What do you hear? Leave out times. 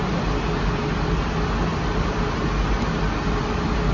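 Steady mechanical rumble and hum of bakery machinery running without a break.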